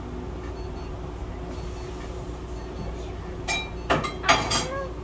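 A steady electrical hum, then a quick cluster of about four short, sharp hissing bursts a little under three and a half seconds in, followed by a brief animal cry near the end.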